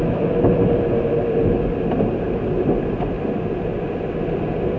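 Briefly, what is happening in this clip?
Steady engine and road noise of a vehicle driving along a road, with a constant hum.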